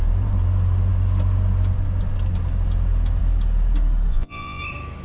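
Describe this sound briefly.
Light truck's engine droning steadily as heard from inside the cab on a road test.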